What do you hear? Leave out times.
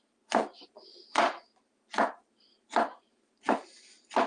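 Large kitchen knife dicing a banana pepper on a wooden cutting board.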